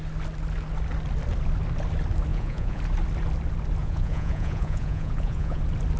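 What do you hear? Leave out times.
Steady low rumble of wind and water along a rocky shore, with faint rustles and taps from a nylon tarp shelter being pitched and pegged.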